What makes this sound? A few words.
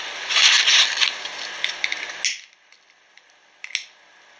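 electric arc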